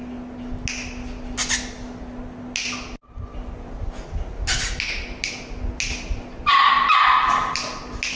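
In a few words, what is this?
puppy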